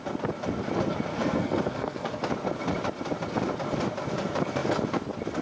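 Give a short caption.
Standard-gauge steam train, hauled by a Peckett tank engine, running along the track with a steady, dense, irregular clatter of wheels and rolling stock.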